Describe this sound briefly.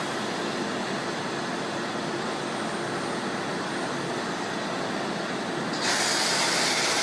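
Industrial machinery running with a steady mechanical noise.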